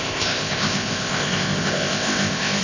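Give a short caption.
Town street traffic: vehicle engines running and passing.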